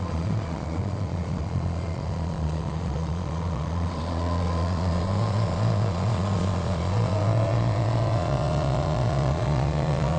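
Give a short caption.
Italjet Dragster 125 cc scooter engine at full throttle on a top-speed run.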